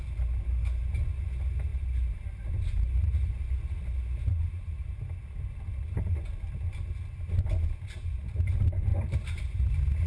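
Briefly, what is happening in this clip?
Low rumble with frequent knocks and jolts from a camera mounted on an off-road vehicle's hood as it crawls over a rough, muddy trail.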